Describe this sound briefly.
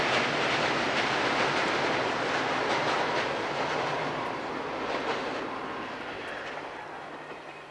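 Steam-hauled passenger train rolling across a steel truss railway bridge, its wheels rumbling and clattering on the bridge deck.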